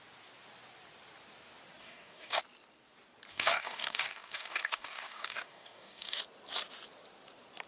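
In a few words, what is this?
knife cutting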